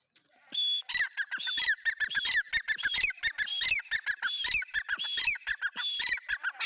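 Grey francolin calling: a short high note about half a second in, then a loud, rapid run of repeated high notes that goes on for about six seconds.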